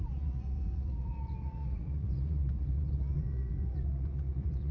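Steady low rumble of street traffic, with a few faint, long, wavering tones drifting over it.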